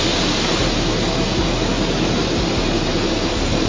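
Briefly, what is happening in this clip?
Steady mechanical noise of heavy vehicles and machinery in a large steel-mill hall.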